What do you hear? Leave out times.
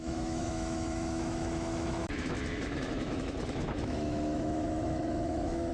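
Two-stroke Derbi Senda moped engine with a Stage6 88cc big-bore kit and Voca Cross exhaust, running hard at road speed, with wind rushing over the helmet microphone.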